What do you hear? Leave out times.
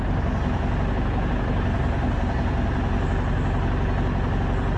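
Farm machinery engines running steadily.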